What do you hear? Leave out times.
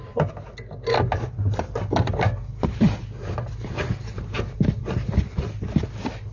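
Scattered clicks, knocks and rattles of a metal ECU case and a cordless screwdriver being handled while the unit is fitted in place.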